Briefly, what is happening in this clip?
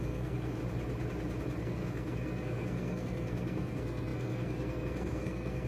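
Top-loading washing machine with a central agitator in its spin cycle.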